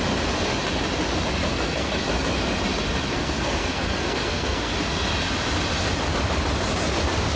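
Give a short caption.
Freight cars of a long CN freight train (tank cars, lumber-laden flatcars, boxcars) rolling past close by: a steady, loud rumble and clatter of steel wheels on the rails.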